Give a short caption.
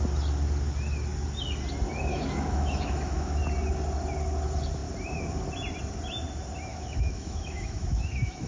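Farm-field evening ambience.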